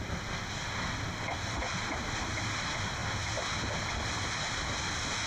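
C10 steam tank locomotive pulling away with its cylinder drain cocks open, blowing a loud steady hiss of steam, with a few faint knocks underneath.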